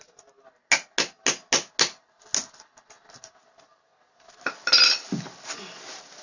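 Hammer striking at a carpet tack strip on a concrete floor: a run of five quick blows about four a second, then one more. Near the end comes a louder metallic clatter that rings briefly.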